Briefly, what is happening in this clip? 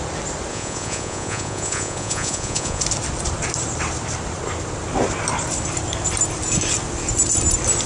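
A husky/Karelian bear dog mix and an older mixed-breed dog play-fighting.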